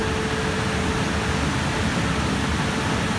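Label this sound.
car wash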